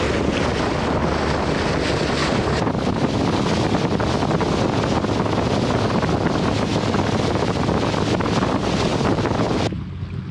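Wind buffeting the microphone over water rushing past a moving boat, a loud, even noise. About nine and a half seconds in it cuts off abruptly to a quieter steady low hum.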